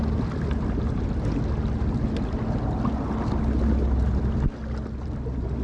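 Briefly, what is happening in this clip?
Water rushing and lapping along a fishing kayak's hull as it cruises under power, with a faint steady hum.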